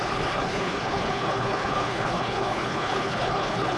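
Steady fan-like hiss with a few faint constant tones in it, an even machine background that does not change.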